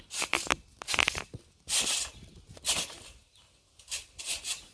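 A few light clicks and rustles close to the microphone as a phone is set down and propped in the grass, followed by short scratchy swishes about once a second.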